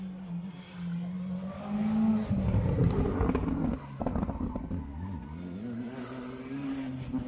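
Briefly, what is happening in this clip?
A rally car's engine revving hard on a special stage.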